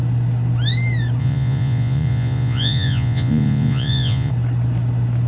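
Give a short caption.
Newborn kitten mewing.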